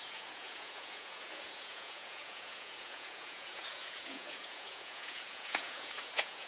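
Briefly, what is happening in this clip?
Insects chirring steadily in a high, shrill chorus.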